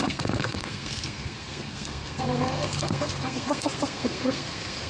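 Hens clucking close by. A quick run of loud clucks comes at the start, then a drawn-out wavering call about two and a half seconds in, a sharp tap just after three seconds, and a string of short clucks.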